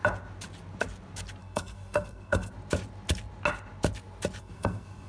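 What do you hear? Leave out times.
A pestle pounding mint-garlic chutney in a stone mortar.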